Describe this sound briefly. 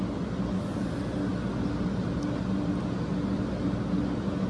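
JR West 500 series Shinkansen train running beside the platform with a steady low mechanical hum of two tones over a rumbling noise, as it starts to pull away.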